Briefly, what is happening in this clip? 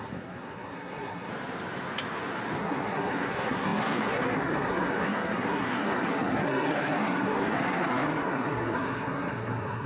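Road traffic going by: several vehicles pass in turn, each a rising and fading rush of noise.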